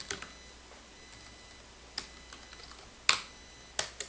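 Computer keyboard keystrokes: a few light, scattered key clicks, with one louder key strike about three seconds in.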